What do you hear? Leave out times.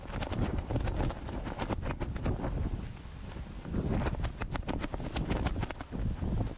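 Strong gusty storm wind buffeting the microphone, a loud low rumble that rises and falls with each gust.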